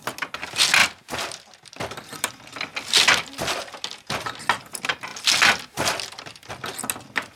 London Borough of Islington, Greater London, UK - Wendy Morris Weaving
This is a recording of Wendy Morris of the Handweaver's Studio, London, weaving on her loom. Unfortunately the recording was actually made in her home and not the noisy environment of the Handweaver's Studio and Gallery, but I don't know her exact address and so have located the sound to the studio and gallery since she is the custodian there. If there were no customers in the shop, the rhythm of her weaving would ostensibly sound very similar... at least this way you can get an idea of the sounds of Wendy Morris weaving on a floor loom!
March 2012